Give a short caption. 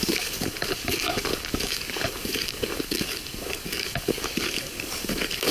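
Footsteps crunching on a snow-dusted road with clothing rustle, an irregular run of soft crunches and clicks with a few sharper ones.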